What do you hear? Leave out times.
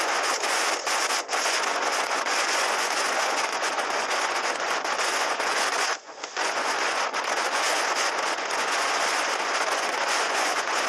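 Wind rushing over a helmet-mounted camera's microphone on a moving motorcycle: a loud, steady hiss with crackling buffets that cuts out briefly several times.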